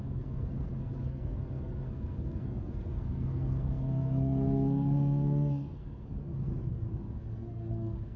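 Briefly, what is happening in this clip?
Hyundai Kona N's turbocharged four-cylinder engine and road noise heard from inside the cabin while cruising.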